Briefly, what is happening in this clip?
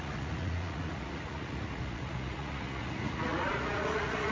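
A 205 series electric commuter train pulling into the station: a steady low rumble that grows a little louder as the train nears.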